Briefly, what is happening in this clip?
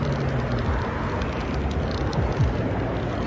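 Steady outdoor traffic noise from a wide multi-lane road, with engines and tyres running continuously.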